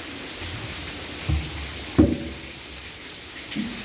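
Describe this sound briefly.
Water falling in a curtain past an artificial rock grotto: a steady, rain-like hiss of splashing drops.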